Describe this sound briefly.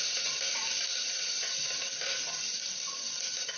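Tempering for sambar: curry leaves, dry red chillies, mustard and cumin seeds sizzling in hot oil in a pressure cooker, with scattered pops and a spatula stirring and scraping the metal base.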